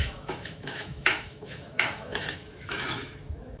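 Metal spoon stirring urad dal and black peppercorns in a dry metal pan, scraping in short strokes about twice a second. The stirring stops about three seconds in.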